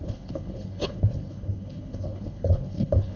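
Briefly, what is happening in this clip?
A utensil stirring egg-and-sugar batter in a mixing bowl.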